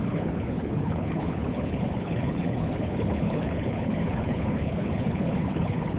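Steady, even rushing of running water, unbroken and without distinct events.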